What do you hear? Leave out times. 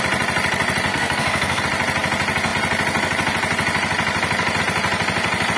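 VST Shakti 130 DI power tiller's single-cylinder diesel engine running steadily with a rapid beat while its rotary tiller churns soil.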